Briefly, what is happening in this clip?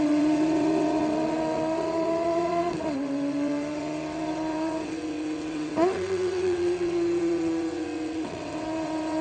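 Kawasaki ZX-25R's 250 cc inline-four running through an aftermarket Orion exhaust while riding, at high revs with the pitch slowly rising and falling. A handful of times the pitch jumps sharply, as with quick gear changes and throttle blips.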